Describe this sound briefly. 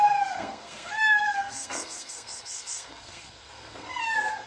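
A cat meowing repeatedly: about five drawn-out meows.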